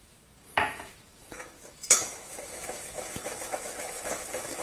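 Wire whisk stirring dry flour in a stainless steel mixing bowl: faint, quick scratching and ticking of the wires against the metal that starts about two seconds in, after a light clink of the bowl shortly before.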